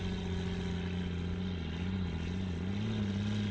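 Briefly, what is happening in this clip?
John Deere 4240's turbocharged six-cylinder diesel running hard under heavy load while pulling a four-furrow plough, a steady deep drone whose pitch wavers slightly as the load changes.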